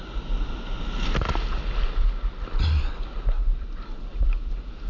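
Breaking whitewater washing around a stand-up paddleboard, with wind rumbling on the microphone and a few sharp water splashes, the loudest about one and a half seconds in.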